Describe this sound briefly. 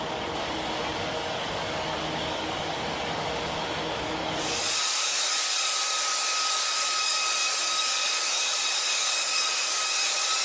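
Twelve 700-horsepower electric wind-test fans running, blowing wind of about 100 mph: a steady rushing noise with a low hum.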